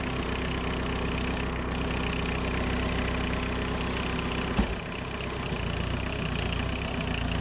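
A homemade tractor's Volkswagen 1.6 turbodiesel four-cylinder engine running steadily at idle. A single thump sounds about halfway through.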